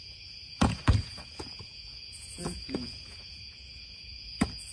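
Insects chirring steadily in high, even bands. A few sharp knocks are heard over it, the two loudest close together about a second in, and fainter ones later.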